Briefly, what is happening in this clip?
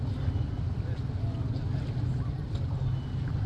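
Outboard motor of a small fishing boat running at low speed as the boat motors slowly in toward the dock: a steady low rumble.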